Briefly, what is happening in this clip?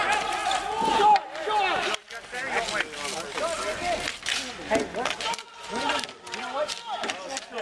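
Players' voices calling out on an outdoor street hockey rink, with frequent sharp clacks of hockey sticks and ball on the pavement and boards scattered throughout.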